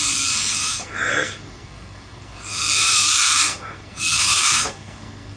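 A person blowing through a drinking straw onto wet watery paint to push it into branch shapes: four hissing puffs of breath, the third and fourth the longest and strongest, with short pauses between.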